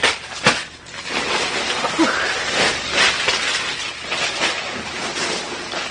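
Plastic packaging bags rustling and crinkling as wrapped clothing items are handled and pulled out of a shipping box, with a couple of sharp taps in the first second.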